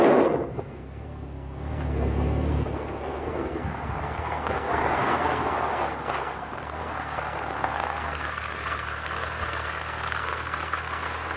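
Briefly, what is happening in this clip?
Motorcycle engine running steadily under wind rushing over the microphone.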